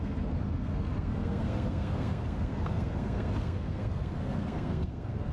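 Wind buffeting the microphone over a boat engine's steady low drone and the wash of choppy water, as heard out on deck on the water.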